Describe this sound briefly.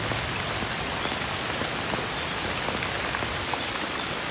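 Heavy rain falling steadily on leaves, an even, unbroken hiss.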